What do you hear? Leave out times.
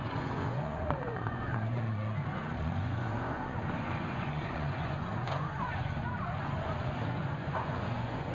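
Several front-wheel-drive demolition derby cars' engines revving up and down over one another as they manoeuvre and ram.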